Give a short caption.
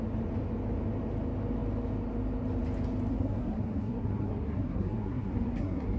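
Scania DC9 9-litre six-cylinder diesel of a Scania K94UB bus heard from inside the passenger cabin, running under way with its ZF five-speed automatic.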